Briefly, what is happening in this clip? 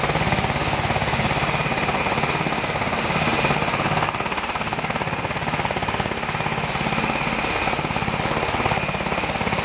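UH-60 Black Hawk military helicopter running on the ground with its main rotor turning, a steady loud rotor beat over turbine whine.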